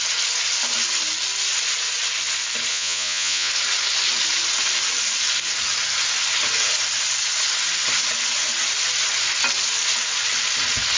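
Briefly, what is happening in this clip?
New York strip steak sizzling steadily in foaming butter and oil in a nonstick frying pan, with a spoon scraping and scooping in the pan now and then as the butter is basted over the meat.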